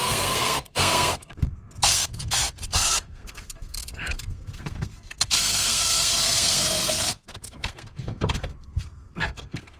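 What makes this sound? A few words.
power ratchet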